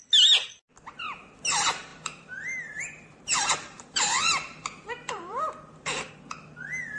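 Rose-ringed parakeet calling: a quick string of short whistled calls, each bending up and down in pitch, about two a second.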